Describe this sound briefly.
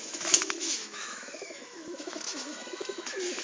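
Pigeons cooing in a loft, with low warbling calls throughout.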